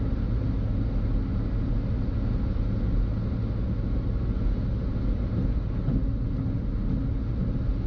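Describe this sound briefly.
Car driving at a steady speed: a constant low rumble of engine and tyre noise with no revving.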